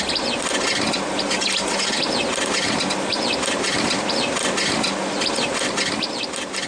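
Sparrows chirping: a stream of many short, quick chirps, several a second, over a steady background hiss.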